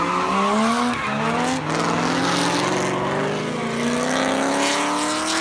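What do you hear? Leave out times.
Drift cars sliding sideways in a tandem run: engines revving hard in repeated rising sweeps over tyre squeal and skidding.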